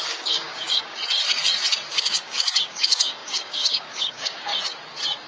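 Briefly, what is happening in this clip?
American robin nestlings begging.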